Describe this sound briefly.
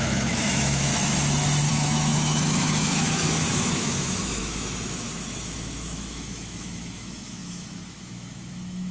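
PKP Intercity electric multiple unit passing through a station.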